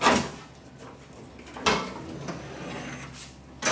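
1951 Crosley's hood latch being worked and the hood lifted open: three short clunks, about a second and a half apart.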